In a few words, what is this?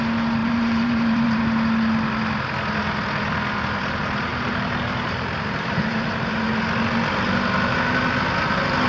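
tractor engine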